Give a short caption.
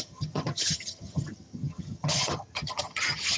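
Plastic and foil wrapping on a box of trading cards being torn open and crumpled by hand.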